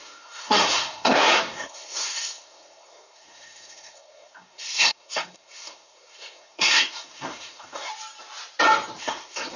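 Hand work on a painted metal square tube: a few short scratching and rubbing strokes, such as a line being marked along a square, with a quiet stretch in the middle and more strokes near the end.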